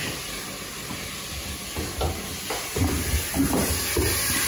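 Diced venison sizzling in hot oil in a stainless steel pan as it is browned to seal the outside. A spatula stirs the pieces, with several short scrapes from about two seconds in.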